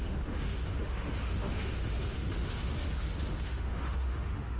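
Simulated earthquake in a museum earthquake simulation theatre: a loud, continuous deep rumble with rattling and clattering over it.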